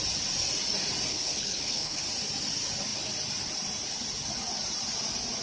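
Steady machinery noise of a running plastic pelletizing line: the die-face pelletizer with its cutter drive motor and the water pump running together, a constant high hiss over a low rumble.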